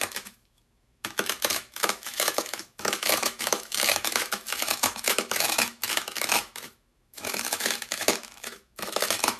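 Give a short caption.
A white ceramic knife blade scraping and pressing through coarse dry beach sand on sandpaper, making loud gritty crunches.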